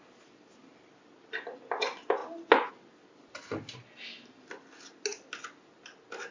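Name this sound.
scraping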